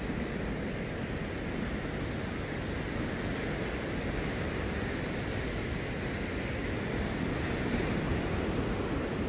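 Ocean surf washing onto a rocky shore in a steady rush, with wind buffeting the microphone.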